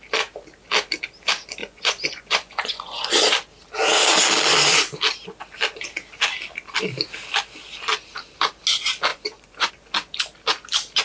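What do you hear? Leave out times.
Close-miked eating.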